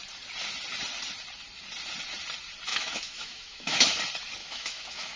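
Rustling and crunching of dry leaf litter and twigs underfoot as someone pushes through forest undergrowth, in uneven swells, with a sharper crackle of dry leaves a little past the middle.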